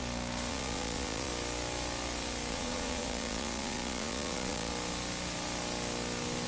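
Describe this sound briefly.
Steady hiss with a low electrical hum and no other sound: the background noise of the recording or broadcast line.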